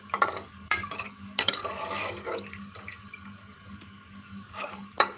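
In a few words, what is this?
pouring water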